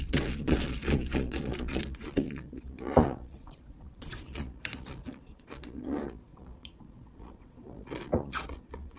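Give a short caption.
Crunchy chocolate cereal balls with yogurt being chewed, with a wooden spoon scraping and tapping a ceramic bowl.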